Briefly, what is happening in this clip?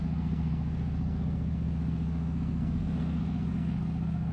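A river passenger boat's engine running steadily under way, a low, even drone with water rushing along the hull.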